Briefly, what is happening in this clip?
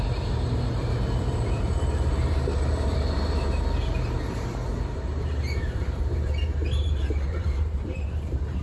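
Freightliner Class 66 diesel locomotive, with its two-stroke V12 engine, hauling a container freight train past.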